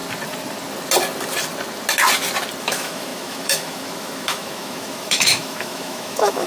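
Metal spoon stirring chicken wings and carrots in sauce in a nonstick frying pan, clinking and scraping against the pan about once a second over the steady sizzle of the cooking sauce.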